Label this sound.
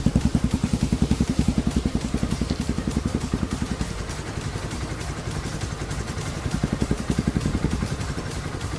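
motorcycle exhaust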